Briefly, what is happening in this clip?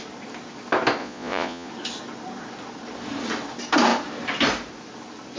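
Kitchen clatter.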